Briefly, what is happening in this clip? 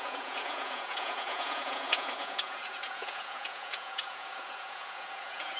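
Metro train running between stations.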